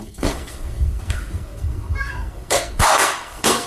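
A few sharp knocks and bangs in the second half, the loudest a single bang about three seconds in.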